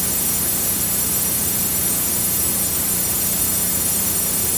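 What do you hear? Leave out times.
Steady hiss with a low, even hum and no other sound: the noise of a blank stretch of videotape.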